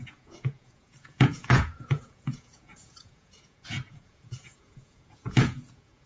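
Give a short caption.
Hands handling a phone and a paper dust-removal sticker on its glass screen.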